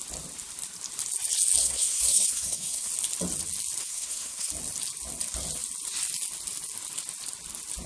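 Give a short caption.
Burger patties sizzling in hot oil in a nonstick frying pan: a steady hiss with scattered crackles and pops.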